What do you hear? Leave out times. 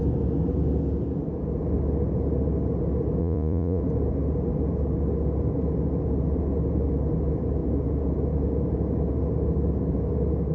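Steady cabin noise of an Airbus A321-231 in flight, heard at a window seat beside the wing: a loud, even rumble of its IAE V2500 engines and the airflow over the fuselage.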